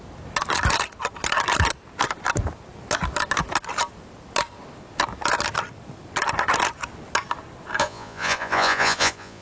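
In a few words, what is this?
rattling antlers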